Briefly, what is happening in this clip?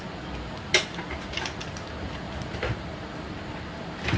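Irregular light clicks and knocks as a small glass bottle is handled and set down on a kitchen counter.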